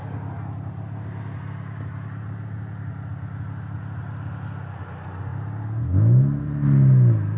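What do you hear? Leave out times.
Audi A4 wagon with an aftermarket exhaust, heard from inside the cabin.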